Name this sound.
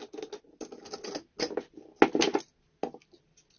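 cordless drill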